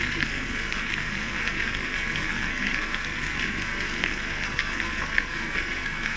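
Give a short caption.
Underwater ambient noise of the sea heard through a camera housing.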